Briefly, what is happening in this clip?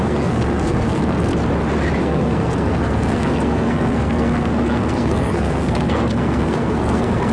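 Loud, steady cabin noise of an airliner in flight: engines and rushing air running without a break, with a faint steady hum underneath.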